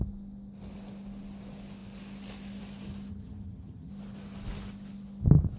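Faux-fur fursuit feetpaw rubbing against the phone, a steady rustling hiss of handling noise, ending in a loud thump as the paw knocks the phone. A steady low hum runs underneath.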